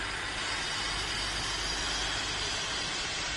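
Steady, even machine-like noise that starts abruptly and fades near the end, with no clear rhythm or pitch.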